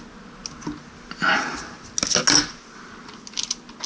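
Close-up handling noise from hands working with small tools and clay: a brief rustle about one and a half seconds in, then a quick cluster of sharp clicks, the loudest about two and a half seconds in, with faint scattered ticks around it.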